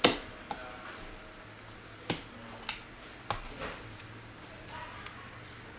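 Light handling noises of trading cards and clear plastic card holders: a handful of short clicks and rustles, the sharpest about a quarter second in.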